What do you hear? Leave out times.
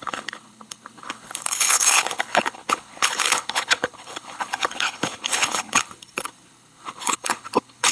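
Close-up handling of a 35 mm film camera: film being loaded and threaded onto the take-up spool, with irregular sharp mechanical clicks and scraping and rustling of the film and camera parts.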